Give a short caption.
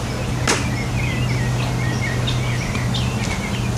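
Sharp leather smacks of a softball meeting a fielder's glove or catcher's mitt.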